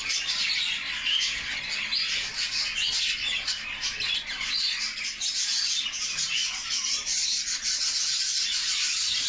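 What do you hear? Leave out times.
Budgerigars chattering: a steady, dense run of quick high chirps, squeaks and squawks.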